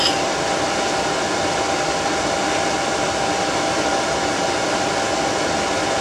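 Steady background hum and hiss of room noise with a constant faint tone, like a running fan or air conditioner. A couple of faint spoon clinks against the ceramic cereal bowl right at the start.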